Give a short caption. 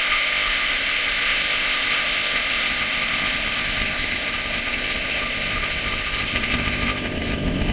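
R/C helicopter's engine and rotor running steadily at idle with the model sitting on the ground, heard up close from on board: a loud, even hiss over a steady hum.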